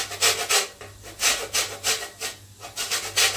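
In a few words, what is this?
scraping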